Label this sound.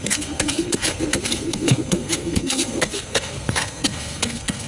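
digging tool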